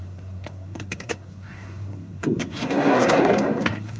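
Small Winchester pocketknife whittling a wooden stick, taking the rough knobs off: a few sharp clicks of the blade on the wood, then a longer rasping scrape about two and a half seconds in. A low steady hum runs underneath.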